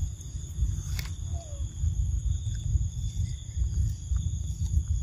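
Steady high drone of insects, with a low rumble underneath. There is a single sharp click about a second in and a faint short falling call just after.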